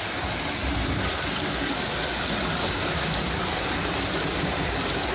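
OO gauge model steam locomotive and coaches running along the track, a steady rumbling whirr of motor and wheels on rail that grows louder about a second in as the train comes close.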